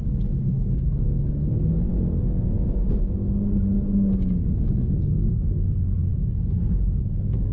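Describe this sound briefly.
2002 Audi TT's turbocharged 1.8-litre four-cylinder, heard from inside the cabin through a non-resonated Milltek cat-back exhaust, rising and falling in pitch over and over as the car accelerates hard and slows for the cones, with short stretches held at high revs.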